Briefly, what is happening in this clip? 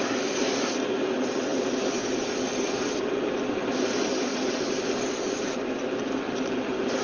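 Airbrush spraying white base-coat paint onto a crankbait: hissing bursts of air and paint, started and stopped by the trigger many times with short pauses, over a steady hum.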